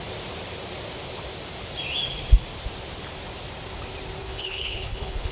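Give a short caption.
Outdoor ambience.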